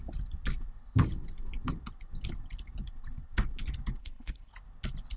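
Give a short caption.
Laptop keyboard being typed on.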